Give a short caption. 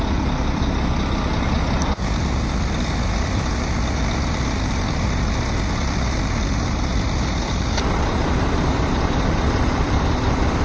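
Forklift engine running steadily at close range.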